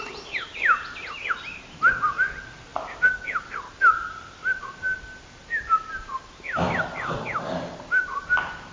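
Bird-like whistled chirps, quick falling sweeps and short held high notes repeated over and over, with a brief burst of noise about three-quarters of the way through.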